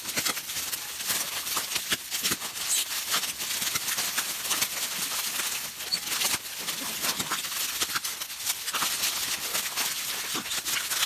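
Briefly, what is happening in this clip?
A troop of macaques calling and squealing over food, with many short clicks and scuffles among them.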